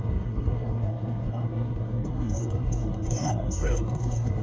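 A dog whining in a few short, wavering whimpers over the last second and a half, over the steady low hum of a pickup truck's cab on the move.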